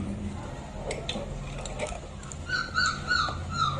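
Puppies crying: a quick run of about five short, high whimpering cries, each falling slightly in pitch, over the last second and a half.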